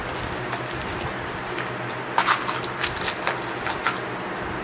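Scattered light clicks and rustles of small items being handled while rummaging in a purse, clustered from about halfway in, over a steady low hum.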